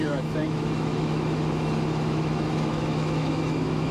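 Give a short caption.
Edmiston hydraulic sawmill running steadily, its power unit holding an even hum under the spinning circular head saw.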